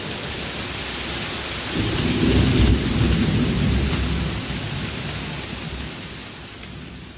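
Steady rain with a roll of thunder, loudest about one and a half to three and a half seconds in, then the whole storm fading out toward the end.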